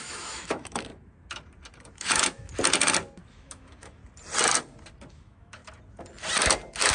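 DeWalt 18V cordless impact gun hammering in several short bursts as it runs down and snugs the strut tower nuts holding a strut brace bracket.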